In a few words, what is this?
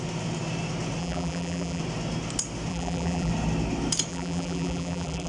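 machine hum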